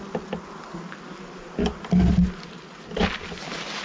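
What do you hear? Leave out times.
Many bees buzzing steadily while foraging on globe thistle flowers, a continuous hum.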